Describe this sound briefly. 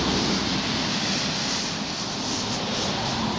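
Traffic on a wet road.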